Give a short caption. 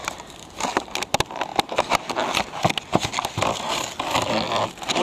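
Clear plastic packaging crinkling and crackling as it is gripped and handled, a dense run of irregular sharp crackles.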